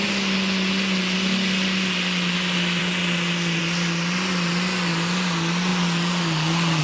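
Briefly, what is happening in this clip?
Pulling tractor's engine on a pull: it pulses at lower revs.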